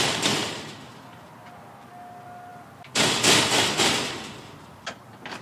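Knocking on a locked steel security screen door, in two runs of several knocks: one at the start and another about three seconds in.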